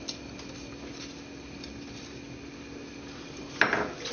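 Chicken wings frying in oil and butter in a pot: a faint, steady sizzle with a few small crackles over a steady hum. Near the end there is a louder, brief shuffling clatter as a hand moves the wings around in the pot.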